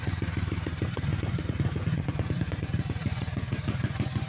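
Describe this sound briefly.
Honda EX5 Dream's single-cylinder four-stroke engine, bored to 56mm, idling with a fast, even beat just after being started following long storage.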